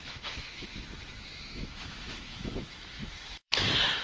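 Outdoor wind rumble and rustling handling noise on a handheld camera's microphone, with no clear event. Near the end the sound drops out completely for a moment where the recording is cut, then comes back louder.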